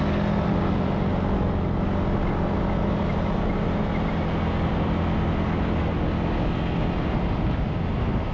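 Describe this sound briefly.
Motorbike engine running under way, its note falling and rising a few times as speed changes, over steady wind and road rush.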